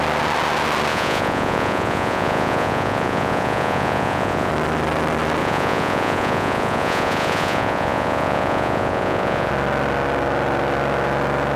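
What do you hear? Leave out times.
Paramotor engine and propeller running steadily in flight.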